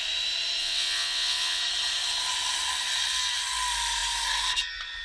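Electric power tool running steadily at full speed, then switched off about four and a half seconds in, its motor winding down with a falling pitch.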